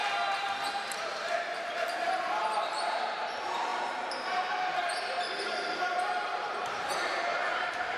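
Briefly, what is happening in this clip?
A basketball being dribbled on a hardwood court in a large, echoing gym, under a continuous din of several voices calling out at once.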